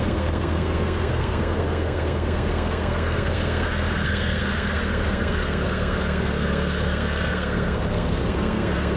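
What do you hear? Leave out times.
Go-kart engine running at speed, heard from on board the kart, its pitch shifting slowly up and down as it laps.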